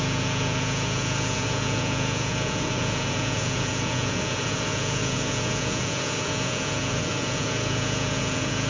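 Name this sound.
pressure washer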